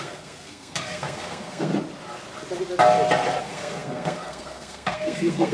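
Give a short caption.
A long wooden pole stirring and turning straw cattle feed in a large concrete trough: irregular rustling, scraping strokes.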